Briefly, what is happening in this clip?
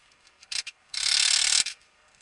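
Gasless flux-core MIG welder tack-welding car body sheet metal.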